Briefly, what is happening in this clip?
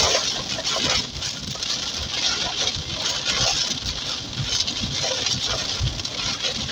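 Heavy rain pattering on a moving car's windshield and roof, heard from inside the cabin as a dense crackle of drops, with a low road rumble underneath.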